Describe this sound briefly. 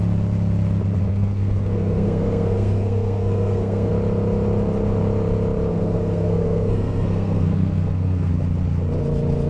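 Yamaha R7 motorcycle with a TOCE full-system exhaust running loudly.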